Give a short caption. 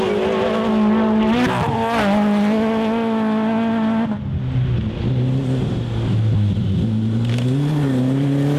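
Rally car engines driven hard, one car after another. The engine note climbs sharply under acceleration and drops back at each gear change or lift, and several passes end in a falling sweep.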